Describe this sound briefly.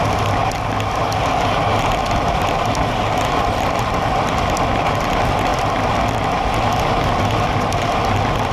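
Steady rush of wind over a bike-mounted camera's microphone, mixed with road-bike tyres running on asphalt, during a group ride at about 45 km/h.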